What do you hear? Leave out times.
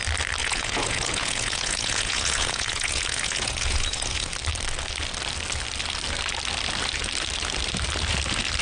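Light rain falling: a steady hiss with many scattered drops ticking.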